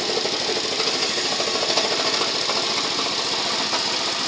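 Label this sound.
mower engine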